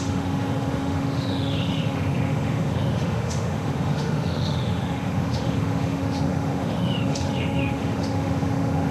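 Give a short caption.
Many short, high bird chirps and twitters, often falling in pitch, scattered throughout over a steady low rumble with a constant droning hum.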